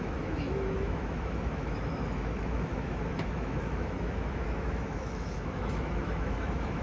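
Steady cabin noise of an Airbus A320 in flight: a constant rush of airflow and engine drone, even and unchanging.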